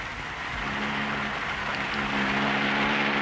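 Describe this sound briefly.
Small car's engine running as it drives.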